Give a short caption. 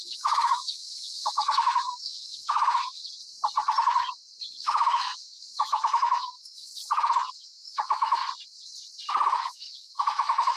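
Taiwan barbet calling.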